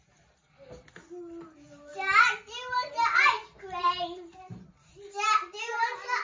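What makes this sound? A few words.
child voice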